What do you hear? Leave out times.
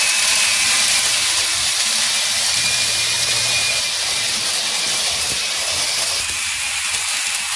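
Tomytec Railway Collection N-gauge model of a Nagoya subway Tsurumai Line 3000 series six-car train running on the layout track: a steady rolling hiss of small wheels on rail, with a faint high whine that comes and goes.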